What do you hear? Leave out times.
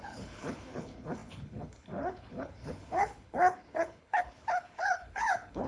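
Two-week-old North American Mastiff puppies whimpering and squealing.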